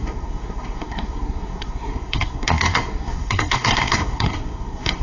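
Computer keyboard keys clicking as a line of code is typed: a few scattered keystrokes at first, then quick runs of keystrokes from about two seconds in.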